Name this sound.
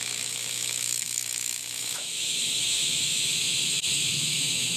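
welding arc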